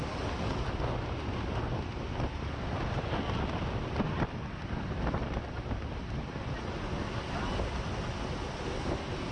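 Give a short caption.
Heavy wind buffeting the microphone, a loud, steady low rumble with no clear tones or rhythm.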